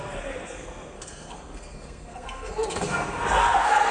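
Volleyball being struck and hitting the court, the sharp smacks echoing in a large indoor hall. About three seconds in, loud shouting from the players rises.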